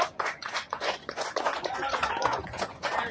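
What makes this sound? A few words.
voices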